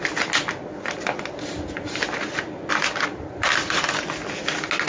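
Printed paper wrapper rustling and crinkling as it is folded and rolled around a Ring Pop by hand, in irregular soft handling noises with a few sharper crackles, the loudest a little past halfway.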